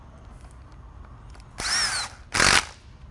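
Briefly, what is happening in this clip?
Cordless drill spinning a small wire brush in the bolt threads of a brake caliper half, cleaning off rust before reassembly. It runs in several short bursts, each spinning up and winding down.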